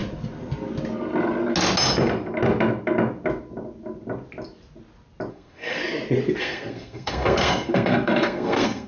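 A homemade iron bar door latch being worked on a wooden door. There is a sharp metallic clank with a ringing tail about one and a half seconds in, then scattered clicks, and a run of clanks and rattles in the last few seconds as the latch bar and door move.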